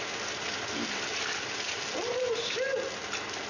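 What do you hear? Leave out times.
Food frying in hot oil in a pan on the stove: a steady sizzling hiss with scattered crackles and light clicks of a stirring utensil.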